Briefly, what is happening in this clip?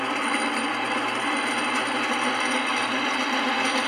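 Old Miller spin dryer's motor running on a test capacitor wired directly to the mains, giving a steady, noisy mechanical running sound that grows slowly louder.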